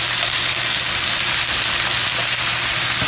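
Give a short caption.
Tilapia fillets sizzling steadily as they fry in butter in a skillet.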